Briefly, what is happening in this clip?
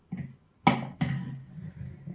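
Metal spoon stirring and scraping in a plastic jug, working stiff flan mix into a smooth paste.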